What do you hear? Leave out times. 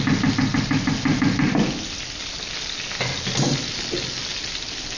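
A tomato and vegetable mixture sizzling and simmering in a stainless steel pot as a spoon stirs it, with a few light knocks of the spoon.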